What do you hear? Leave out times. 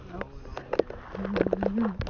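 Indistinct voices of several people talking quietly among themselves outdoors.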